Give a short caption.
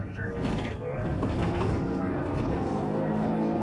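Police siren wailing.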